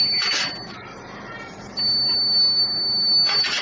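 Homemade gate security alarm sounding a steady high-pitched tone, set off when the metal contact strips on the gate close its circuit. It sounds until about a second in, stops, then rings again from about two seconds in until near the end, with a short burst of noise just before each stop.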